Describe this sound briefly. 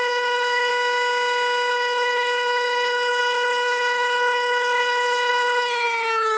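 Civil defense warning siren winding down.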